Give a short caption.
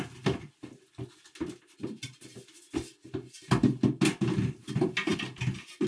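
Bursts of knocking and clattering as a wooden ledger board is handled and held up against the wall from a stepladder, with short quiet gaps between the bursts.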